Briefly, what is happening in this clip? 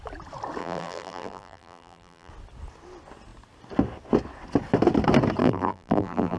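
Kayak paddle strokes: the paddle blades dipping and pulling through the water.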